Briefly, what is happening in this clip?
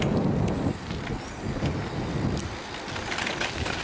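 Bicycle being ridden over tarmac.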